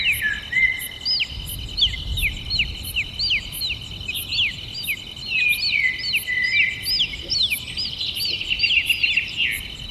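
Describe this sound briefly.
Nature soundscape of many small birds chirping and twittering on and off throughout, over a steady high insect drone and a regular faint high pulsing.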